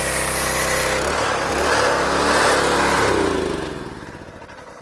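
Small gasoline engine of a pressure washer running under load, with the hiss of the foam cannon spraying. After about a second the engine's pitch wavers, and from about three and a half seconds in the sound fades away.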